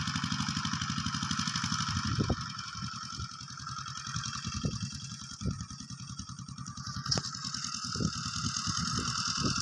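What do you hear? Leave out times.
Walk-behind hand tractor's engine running steadily under load as it hoes through rice-field mud.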